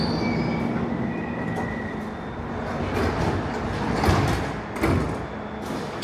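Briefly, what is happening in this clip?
London Underground tube train slowing.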